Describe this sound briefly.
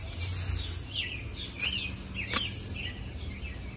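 Small birds chirping over and over in short rising-and-falling calls.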